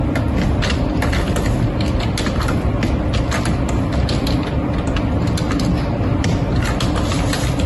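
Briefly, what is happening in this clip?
Computer keyboard being typed on: short irregular runs of key clicks over a steady low hum.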